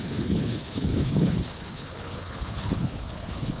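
Wind buffeting a clip-on microphone: an uneven low rumble and rush of noise.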